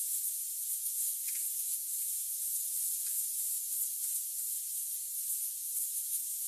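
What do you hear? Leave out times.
Compressed air hissing out of a thin 3.5 mm silicone (polysiloxane) hose as the hose whips and flails about, with scattered sharp ticks from the flailing hose.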